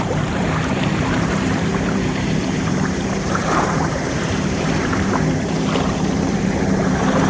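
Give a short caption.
Small ripples lapping gently in shallow lake water at the shore, with many soft little splashes and a low steady hum underneath.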